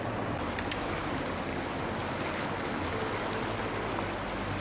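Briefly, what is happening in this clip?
A fast, swollen, muddy river rushing over stones: a steady, even noise of running water. A few sharp clicks stand out over it.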